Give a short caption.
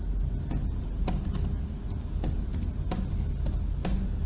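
Computer keyboard being typed on: a scattered handful of faint, separate key clicks over a low, steady hum.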